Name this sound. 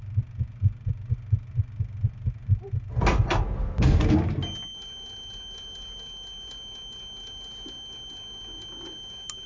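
thumping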